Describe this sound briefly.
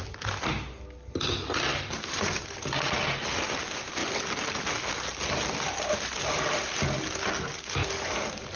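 Plastic packaging crinkling and rustling as a poly mailer bag is opened and items in clear plastic bags are handled, with a few sharp clicks along the way.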